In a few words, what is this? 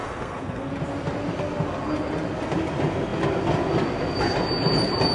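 subway train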